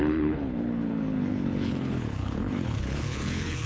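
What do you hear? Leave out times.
Motocross bike engine revving hard, its pitch rising and falling again and again as the throttle opens and closes.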